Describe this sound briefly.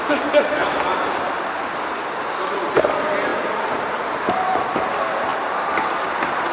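Spectators and corner men in a sports hall talking and shouting, with scattered sharp thuds of gloved punches landing during an amateur boxing bout.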